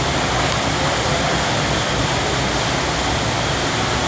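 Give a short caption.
Steady rushing room noise of a large indoor field house, unchanging throughout.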